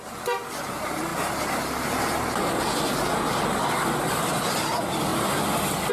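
Bus horn giving three short toots, two quick ones about half a second apart near the start and one more near the end, over the steady running of a bus engine and traffic.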